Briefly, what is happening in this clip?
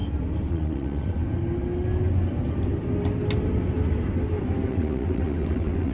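Combine harvester running, heard from inside its cab.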